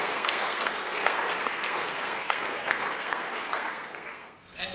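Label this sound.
applause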